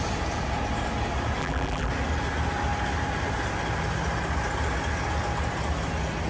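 Steady city street noise: a continuous low rumble of traffic engines with a faint steady hum above it.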